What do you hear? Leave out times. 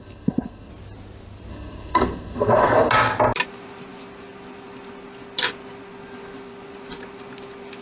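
Handling noise from a pheasant being skinned by hand on a kitchen cutting board: scattered knocks and clinks.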